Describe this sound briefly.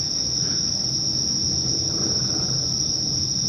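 Steady, high-pitched chorus of night-singing insects on a late-summer evening.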